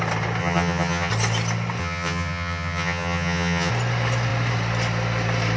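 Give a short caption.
Heavy diesel construction machinery running under load, its engine note stepping up and down several times. A rough mechanical noise lies over it, with a few sharp knocks.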